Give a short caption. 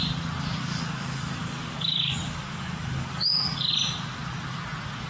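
Small birds chirping.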